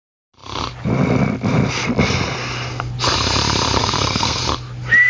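A man snoring: rough rasping snores, then a long whistling tone on the out-breath that slowly falls in pitch, over a low steady hum.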